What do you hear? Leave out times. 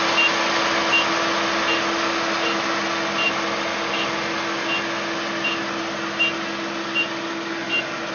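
Iseki Japan 4075 rice combine harvester's diesel engine running steadily at close range.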